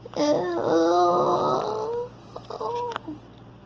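A person's voice giving a long, drawn-out wordless cry of dismay lasting about two seconds, then a shorter second cry.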